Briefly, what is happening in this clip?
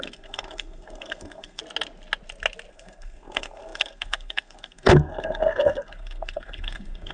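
Underwater sounds of spearfishing: scattered sharp clicks and water rushing and gurgling past the camera.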